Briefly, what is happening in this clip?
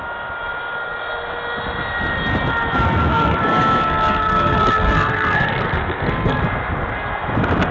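Electric motor and propeller of a foam RC F-22 model jet in flight.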